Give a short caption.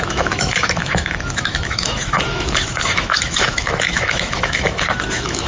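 Small dog eating wet, soft food from a plate: a close, continuous run of irregular chewing, smacking and lapping clicks.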